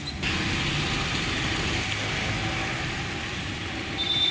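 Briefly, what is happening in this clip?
Street traffic at a busy market.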